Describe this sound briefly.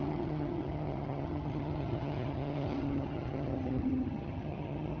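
Kawasaki–CRRC Sifang CT251 metro train heard from inside the car as it brakes into a station: steady running rumble under a motor whine that falls steadily in pitch as the train slows.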